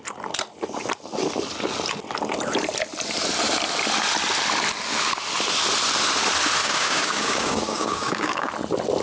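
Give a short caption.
Close-miked chewing of grilled beef tongue.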